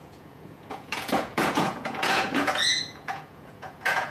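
Dishes and utensils handled on a kitchen counter: a series of short knocks and clinks, with a brief high squeak about three seconds in.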